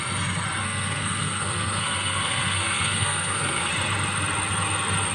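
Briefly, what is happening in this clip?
Small tracked rice combine harvester running steadily, its engine hum and threshing clatter keeping an even, unbroken level.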